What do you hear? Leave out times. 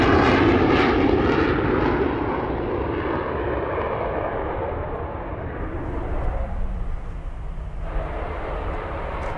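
Sukhoi Su-22 jet, its Lyulka AL-21F-3 turbojet running loud on departure.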